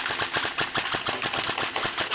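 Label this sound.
airsoft gun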